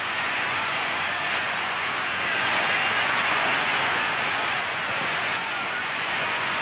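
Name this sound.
noise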